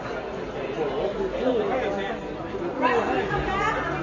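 Indistinct chatter: several voices talking at once, none clear enough to make out words, with one voice coming up louder about three seconds in.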